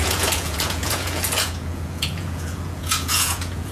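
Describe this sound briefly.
Crisp snack bags crinkling in the hands and crunchy onion-ring snacks being eaten: a run of irregular clicks and crackles over a steady low hum.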